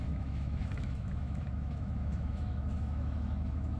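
Engine of an ADL Enviro 400 double-decker bus running steadily as the bus drives along, heard from inside the passenger saloon. A faint steady high whine sits over the engine's low rumble.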